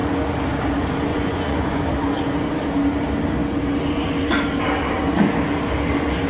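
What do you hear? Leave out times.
Welding equipment running with a steady electrical hum over a constant rushing noise, with a few sharp clicks of metal on the steel railing.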